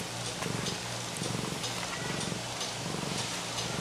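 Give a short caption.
Mother cat purring steadily while nursing her newborn kittens, the purr swelling and easing with each breath. A few short high squeaks from the newborn kittens come through.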